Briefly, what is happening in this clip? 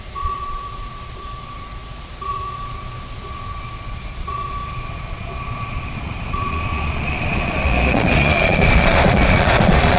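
German level-crossing warning bell ringing over and over in a steady repeating tone pattern while the lights flash.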